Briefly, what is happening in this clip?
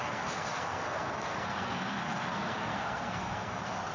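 Soft footsteps and rustling on a grass lawn, a few light scuffs over a steady outdoor background hiss with a faint high steady tone.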